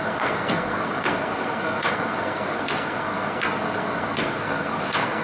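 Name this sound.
clicks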